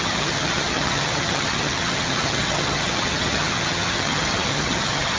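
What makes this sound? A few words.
waterfall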